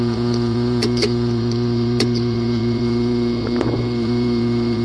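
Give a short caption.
A failing hard disk drive running with a steady hum and about half a dozen sharp clicks at irregular intervals.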